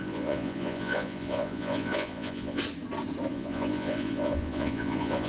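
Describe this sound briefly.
Flour being mixed by hand with water into batter in a large aluminium pot, with scattered clicks and knocks of a steel bowl and hands against the pot.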